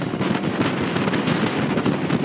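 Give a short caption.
Rocky Mountaineer passenger train's wheels running on the rails, heard from on board.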